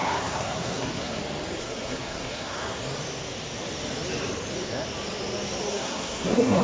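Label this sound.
RC car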